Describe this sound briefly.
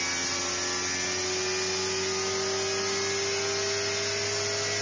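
Kawasaki Versys-X 300's 296 cc parallel-twin engine on a chassis dyno: first revved up and down in short blips.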